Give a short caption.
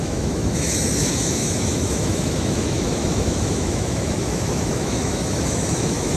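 Steady wash of ocean surf with wind rumbling on the microphone, swelling and easing without a break.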